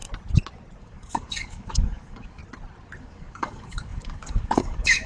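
Scattered short knocks at irregular intervals: a tennis ball bounced on a hard court and footsteps on the court surface, with a brief higher scuff near the end.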